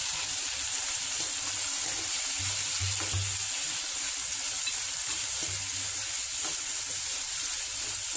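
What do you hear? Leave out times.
Chopped vegetables and tomatoes sizzling steadily in mustard oil in a steel kadhai while being stirred with a steel spoon, which clicks and scrapes against the pan now and then.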